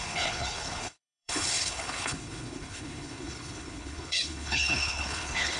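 Birds calling in quiet open-air background: a faint chirp half a second in, one short loud call about four and a half seconds in, then thin whistled notes. The sound cuts out completely for a moment about a second in.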